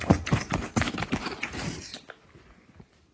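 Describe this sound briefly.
Small toy metal pots, lids and utensils clattering and scraping.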